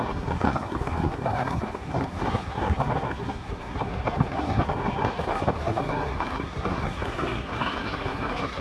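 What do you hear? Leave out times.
Motorcycle on the move: engine running steadily under wind rushing over the microphone.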